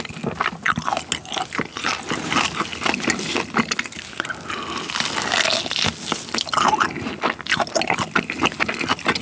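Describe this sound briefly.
Close-up eating sounds of a person gnawing and tearing cooked beef off a tomahawk steak's rib bone and chewing it: a dense run of small wet clicks and crackles.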